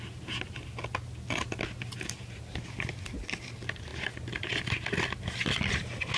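Small cardboard cosmetics box and its packaging being opened and handled: faint irregular crinkling, tearing and clicking that gets busier in the second half, with one louder click about five and a half seconds in.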